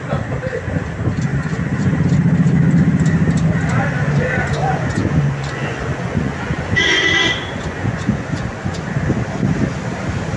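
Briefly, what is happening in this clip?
Road traffic.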